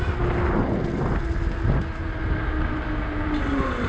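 Engwe Engine Pro 2.0 e-bike's electric hub motor whining at a steady pitch over wind and tyre rumble while riding at speed. Near the end the whine falls in pitch as the bike slows.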